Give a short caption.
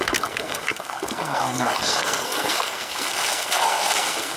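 A hooked steelhead splashing at the surface as it is played toward a landing net, several sharp splashes over the steady rush of the flowing creek.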